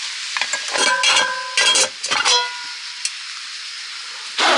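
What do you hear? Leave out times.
Short clicks and knocks of utensils against a frying pan, with a few ringing metallic clinks.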